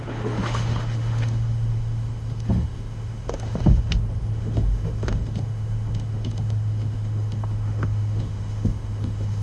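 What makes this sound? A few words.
kayak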